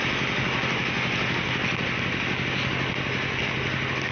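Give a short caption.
Motorcycle engine running steadily with rushing road and wind noise, growing gradually quieter.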